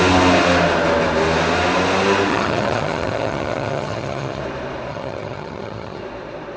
Poznan, underground parking lot - scooter
riding my scooter around the garage and the recorder. great, grainy, dense reverb.